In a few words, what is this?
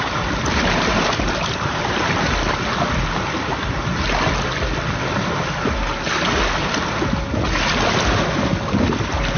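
lake waves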